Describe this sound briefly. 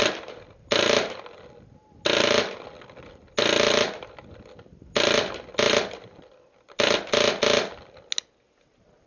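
Tippmann Phenom paintball marker with an X-Board firing full auto: a few short bursts.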